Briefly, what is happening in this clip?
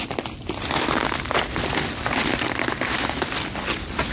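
Dry fallen leaves, twigs and bark rustling and crackling in irregular bursts as someone moves and climbs through brush onto a fallen tree trunk.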